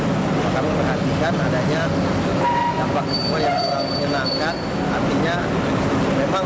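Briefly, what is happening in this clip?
A man talking over loud, steady heavy-engine noise.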